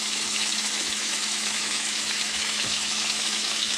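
Pieces of octopus head frying in hot toasted sesame oil and garlic in a skillet, a steady sizzle, with a faint low hum underneath.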